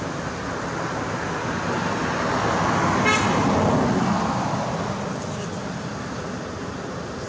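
Road vehicle passing by, its noise swelling to a peak and then fading over a few seconds, with a short horn toot about three seconds in.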